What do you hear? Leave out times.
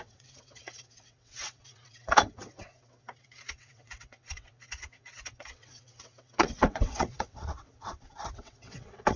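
Carving knife slicing thin shavings from a softwood 2x4 blank.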